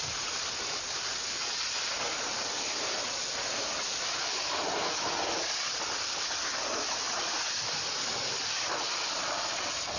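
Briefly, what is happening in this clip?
Firefighting hose nozzle spraying a straight water stream into burning debris, a loud steady hiss of the jet and of water flashing to steam on the hot embers.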